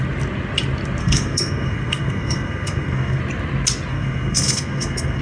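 Cooked prawns being peeled by hand and eaten: scattered short crackles and clicks of shell and chewing, the sharpest about four seconds in, over a steady low hum.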